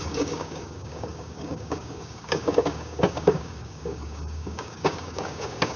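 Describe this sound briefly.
A VHS cassette and its cardboard sleeve being handled, with irregular clicks, taps and rustling of plastic and card.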